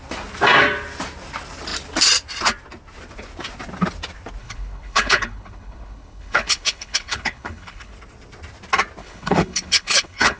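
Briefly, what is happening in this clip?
Scattered metallic clinks, knocks and clatter of steel parts and tools being handled.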